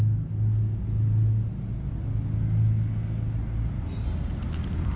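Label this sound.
vehicle engine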